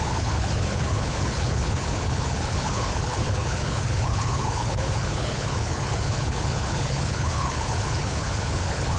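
Steady outdoor noise: a low rumble and hiss like wind on the microphone, with faint short wavering calls every second or two.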